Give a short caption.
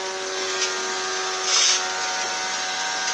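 Small brushed quadcopter motor spinning the air propeller of a toy fan boat, a steady high electric whine.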